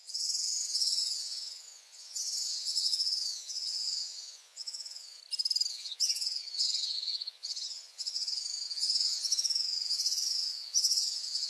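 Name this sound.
swift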